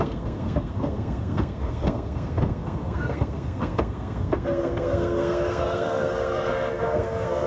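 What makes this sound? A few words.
steam whistle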